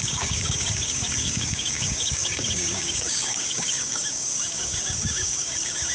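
Wind buffeting the microphone in uneven low gusts, with a cloth sleeve rubbing against it.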